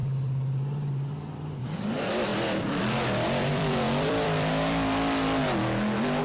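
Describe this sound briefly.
Chevy V8 of an 800-horsepower rock bouncer buggy revving in repeated short bursts on a steep climb.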